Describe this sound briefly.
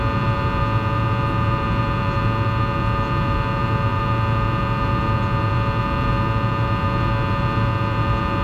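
Fokker 100's rear-mounted Rolls-Royce Tay turbofan engines heard inside the cabin from a window seat beside the engine during the climb. It is a steady, loud drone: a deep hum under a cluster of steady whining fan tones, with an even rush of noise.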